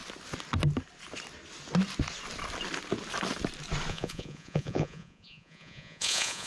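Close handling on stony ground covered in dry grass: dry grass rustling, with scattered sharp clicks and knocks of stone and bone as a dog's jawbone is picked up. A louder, dense rustle starts near the end.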